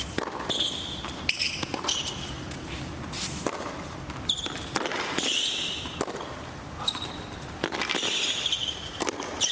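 Tennis rally on a hard court: a tennis ball struck back and forth by rackets, sharp hits a second or more apart, with sneakers squeaking on the court between shots.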